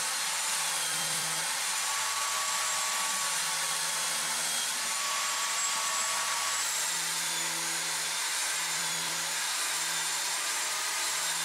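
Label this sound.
table saw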